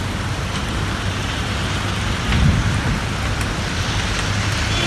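Steady hiss of rain falling on wet pavement, with a low rumble swelling briefly about halfway through and a high pitched tone starting just at the end.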